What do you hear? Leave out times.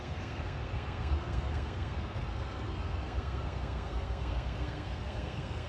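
Steady low rumble of a Boeing 777's twin jet engines heard from a distance across the airfield.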